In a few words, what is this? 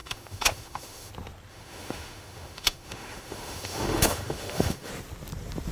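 rifle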